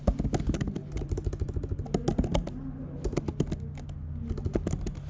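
Typing on a computer keyboard: faint, quick, irregular key clicks in short runs with brief pauses.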